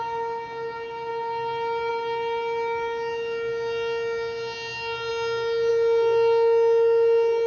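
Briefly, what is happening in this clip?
ASC T-128 rotating outdoor warning siren sounding a steady alert tone, holding one pitch throughout. Its loudness swells and fades slowly as the rotating head turns.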